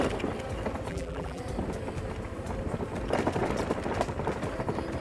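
Yamaha NMAX scooter's single-cylinder engine running as it rides over a bumpy dirt track, with a steady rumble and irregular knocks and rattles from the bumps.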